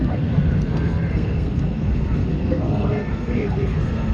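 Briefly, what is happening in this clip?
US Navy Blue Angels F/A-18 jet taxiing, its turbofan engines giving a steady low rumble with a high, slowly falling whine. Indistinct crowd chatter runs underneath.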